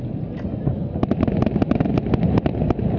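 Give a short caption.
Aerial fireworks going off: a continuous low rumble of shell bursts with many sharp crackling pops.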